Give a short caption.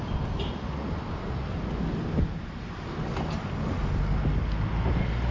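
City street traffic.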